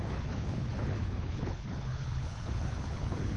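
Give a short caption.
Wind buffeting the microphone on the bow of a boat running fast over choppy water, with the low drone of the boat's engine and water rushing against the hull underneath.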